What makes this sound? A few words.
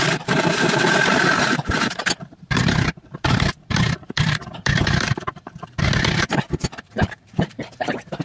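power tools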